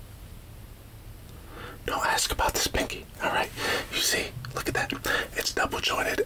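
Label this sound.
finger snap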